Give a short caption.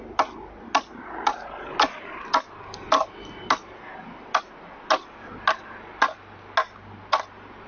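A hand axe hewing a wooden bow stave.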